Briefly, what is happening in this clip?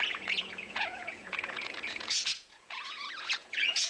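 Pet budgerigars warbling and chattering: a fast, jumbled run of chirps, clicks and squeaks in bursts broken by short pauses.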